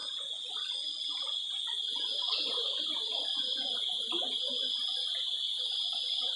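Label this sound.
cicada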